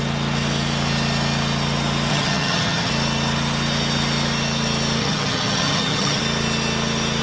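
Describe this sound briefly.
Small gasoline engine of a portable band sawmill running steadily under load as the saw head is pushed through a pine log.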